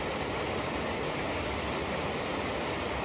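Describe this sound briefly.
Creek in heavy flow pouring over a low rocky cascade below stone culvert arches: a steady rush of falling white water.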